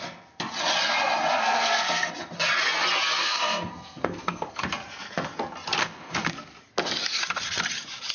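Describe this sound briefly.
Hands scraping, rubbing and clicking against plastic and metal ski-building parts in uneven strokes, with three longer scraping runs.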